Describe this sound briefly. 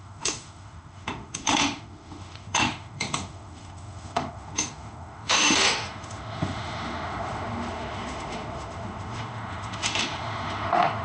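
Metal clicks and clinks of a T-handle spark plug wrench working on a Homelite XL chainsaw's spark plug as the plug is loosened and taken out. The sharp, irregular clicks come one by one.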